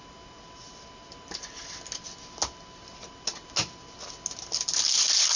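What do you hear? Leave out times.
Trading cards and packs being handled by hand: scattered light clicks and taps as cards are flipped and set down.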